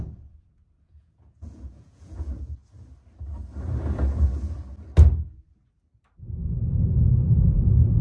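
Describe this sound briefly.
Household door handling.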